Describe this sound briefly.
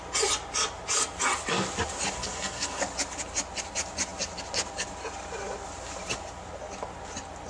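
German Shepherd mother licking during whelping.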